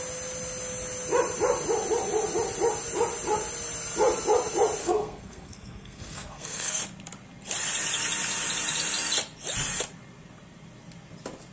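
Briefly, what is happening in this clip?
Cordless drill running as it bores through a clear plastic windscreen.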